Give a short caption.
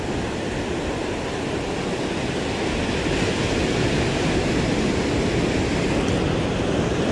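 Ocean surf breaking and washing up a sandy beach in a steady, even rush, with some wind on the microphone.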